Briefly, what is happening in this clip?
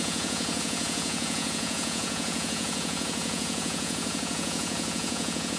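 Band sawmill running as it rips a squared mahogany beam, a loud, steady machine noise with a fast, even pulse.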